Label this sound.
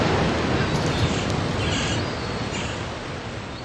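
ambient noise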